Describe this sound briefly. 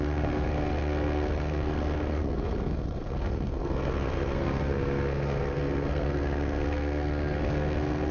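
Yamaha R15 V3's 155 cc single-cylinder engine through a LeoVince GP Corsa carbon short exhaust, accelerating hard through the gears.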